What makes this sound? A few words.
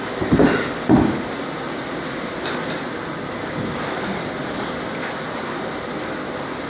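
paint palette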